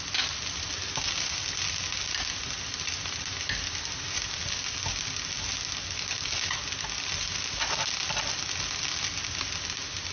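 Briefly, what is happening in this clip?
Hot oil sizzling and crackling in a frying pan as small fried goby fish and wild betel (lá lốt) leaves are stirred with wooden chopsticks, which tap the pan a few times.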